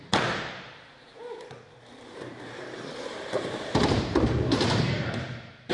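Skateboard slamming down and its wheels rolling on a concrete floor. There is a sharp board smack about half a second in, a cluster of hard knocks with rolling around four to five seconds in, and another knock near the end. The board is a recyclable prototype made without maple wood.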